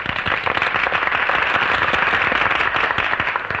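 A group of women applauding on an old film soundtrack: dense, even clapping that starts abruptly after the speaker's last line.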